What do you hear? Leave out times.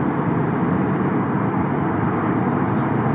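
Steady, even roar of the Antonov An-124 Ruslan's four turbofan engines heard from afar as the aircraft moves along the ground, with no change in pitch or level.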